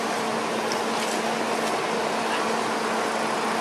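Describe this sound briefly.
Steady road traffic noise from passing cars.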